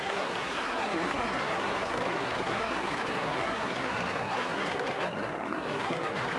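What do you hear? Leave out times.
Steady, loud wind rushing over the microphone of a camera carried on a tandem paraglider in flight, dipping briefly a couple of times.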